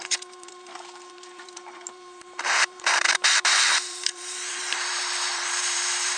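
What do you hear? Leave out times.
Propane hand torch lit after a cluster of sharp clicks and pops.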